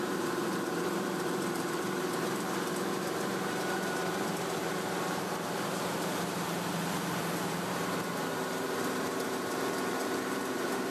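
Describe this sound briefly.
Hughes 300 helicopter's piston engine and rotors running steadily in flight, heard from inside the cabin as a loud, even drone with a few held tones.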